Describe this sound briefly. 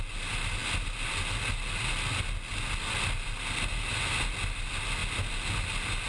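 Active Thunder performance powerboat running at speed on open water: a loud, steady drone of its engines mixed with rushing wind on the deck-mounted microphone.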